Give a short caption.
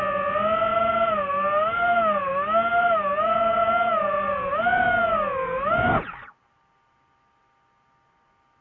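DJI FPV drone's motors and propellers whining, the pitch rising and falling as the throttle changes.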